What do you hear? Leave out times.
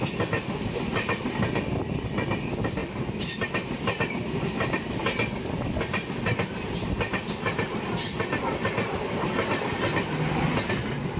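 Passenger coaches of an express train passing close by at speed: a steady, loud rush with wheels clattering over the rail joints.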